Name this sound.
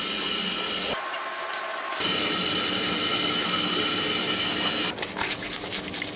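toothbrush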